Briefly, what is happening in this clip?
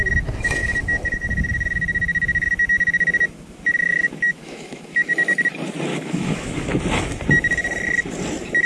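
Garrett Pro-Pointer II pinpointer sounding its high-pitched buzzing alert as it is probed through the soil of a dug hole. The rapid beeps run together into a tone that breaks off and restarts several times.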